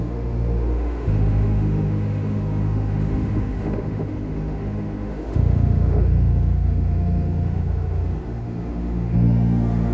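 Low, steady drone of a ship's diesel engine, its hum shifting suddenly in level and tone a few times.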